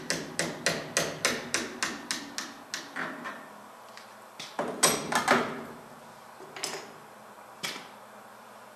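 Light hammer taps on a Snap-On VR300 valve grinder's spindle assembly during reassembly: a quick run of even taps, about four a second, fading away, then a louder clatter of knocks and two single knocks.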